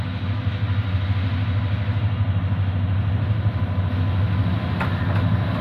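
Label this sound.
passenger train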